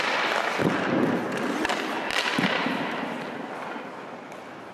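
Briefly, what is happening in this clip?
Ice hockey shooting drill: sharp cracks of pucks off sticks and into goalie pads, a dozen or so spread irregularly.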